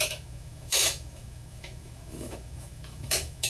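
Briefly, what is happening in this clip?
Sharp metal clicks and clinks from a Dietz hurricane lantern's wire guard and glass globe being moved and seated, about six in all.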